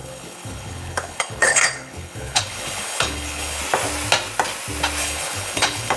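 Fermented bean paste and chili sauce sizzling in a hot stainless-steel frying pan while a metal spatula stirs and scrapes it, with frequent sharp clicks of the spatula against the pan.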